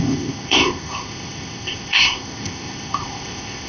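Two sharp keyboard keystrokes about a second and a half apart, with a fainter key tap near the end.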